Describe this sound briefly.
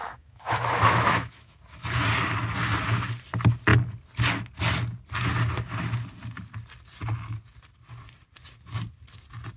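Paradichlorobenzene mothball tablets being crushed and ground to powder in a rubber-gloved hand.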